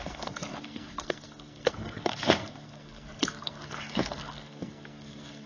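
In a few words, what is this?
water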